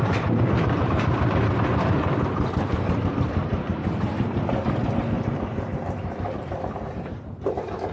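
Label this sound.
vehicle engine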